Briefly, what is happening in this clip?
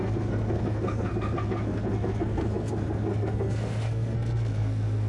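Hitachi ZAXIS 75UR compact excavator's diesel engine running steadily under load, heard from inside the cab while the hydraulics work the boom and bucket.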